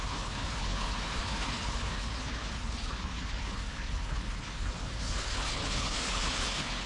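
Wind rumbling on the microphone over a steady outdoor hiss. The hiss swells for a second or two about five seconds in.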